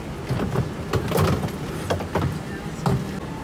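A run of about seven irregular knocks and clicks over a steady airliner cabin drone in a Boeing 787-9, the loudest a little after two and a half seconds in.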